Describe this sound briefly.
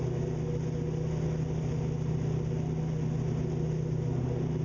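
Boat motor running at a steady, unchanging speed, heard from on board, over an even hiss.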